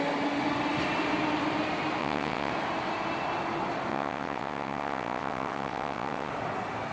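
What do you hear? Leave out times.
Merseyrail electric multiple unit pulling away: the traction motors whine, rising steadily in pitch as the train gathers speed, over the rumble of the wheels.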